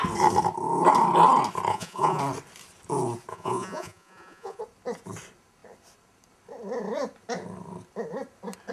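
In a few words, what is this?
dog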